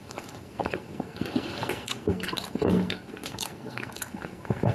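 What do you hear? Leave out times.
Two people biting into and chewing crisp fried samosas, with irregular crunches and chewing sounds throughout.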